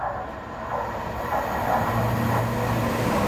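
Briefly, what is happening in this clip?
A Chiltern Railways diesel multiple unit passing close along the platform at speed.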